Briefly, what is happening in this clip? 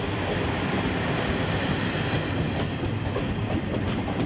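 Locomotive-hauled passenger train arriving slowly, Class 33 diesel leading, its coaches clicking over rail joints as they roll past.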